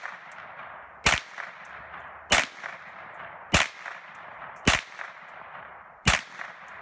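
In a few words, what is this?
gun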